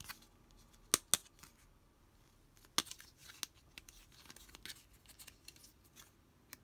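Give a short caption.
Small hard-plastic toy makeup pieces clicking and tapping under long fingernails, in quick runs of sharp clicks with soft scratching between.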